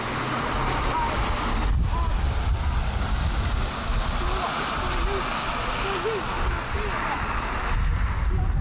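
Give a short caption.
Street traffic on a wet road.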